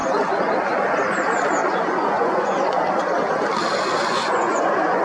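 Outdoor ambience: a steady low rushing background with faint, thin, high chirps of small birds scattered through. About three seconds in comes a click followed by a short high buzz.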